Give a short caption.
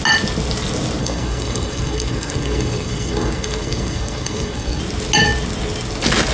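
Chicken breasts sizzling steadily on a stovetop griddle.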